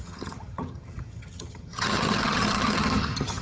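A buzzing whirr lasting about a second and a half, starting about one and a half seconds in, from an electric aircraft tug's wheels and drive being rolled by hand across a hangar floor with the tug switched off, under a faint steady hum.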